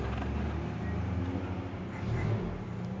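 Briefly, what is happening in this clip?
A motor vehicle engine running steadily with a low hum, with a few light clicks and knocks from hand work on the column.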